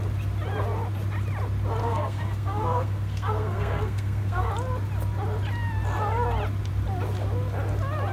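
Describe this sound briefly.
Newborn Labrador Retriever puppy squeaking and whimpering almost continually in short rising and falling squeals, over a steady low hum.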